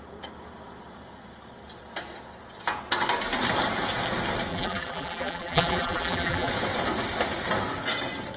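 A steel-clad industrial building collapsing in demolition. After a steady low hum, a sharp crack about three seconds in sets off several seconds of loud crashing and breaking. The heaviest impact comes near six seconds, then the noise fades away.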